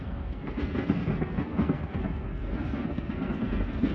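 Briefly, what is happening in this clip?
Amtrak Acela train running on the rails.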